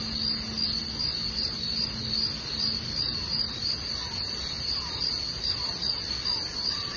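Insects trilling: a steady, unbroken high-pitched trill, with a few faint short falling chirps about halfway through.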